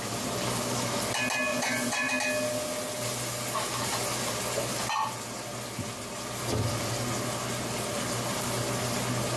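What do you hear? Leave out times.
Food sizzling steadily in a metal pot on the stove, with a few short clinks and knocks of a spoon and utensils against the pot.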